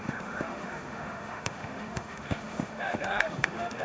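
Soccer players running and playing the ball on artificial turf: scattered footfalls and sharp ball strikes, mostly in the second half, under distant shouting voices.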